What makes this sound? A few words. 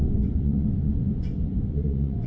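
thunderstorm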